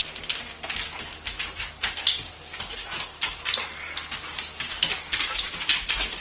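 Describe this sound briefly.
A dog moving about, its claws clicking and pattering on the floor amid scattered rustles.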